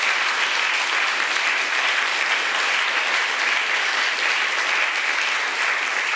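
An audience applauding: dense, steady clapping from many hands that keeps up at an even level throughout.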